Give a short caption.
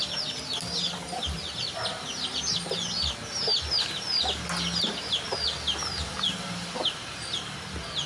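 Chicks peeping.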